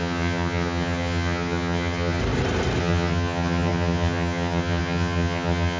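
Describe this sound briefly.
Sprint car's V8 engine running steadily at low speed, heard up close from on board the car.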